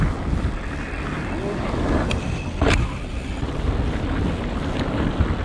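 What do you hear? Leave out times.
Wind on the camera's microphone mixed with the tyres and frame of a Yeti SB165 mountain bike rolling over a dirt trail.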